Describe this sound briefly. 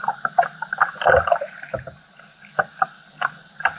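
Low rumble of wind and water around a kayak at sea, with many irregular clicks and knocks on top.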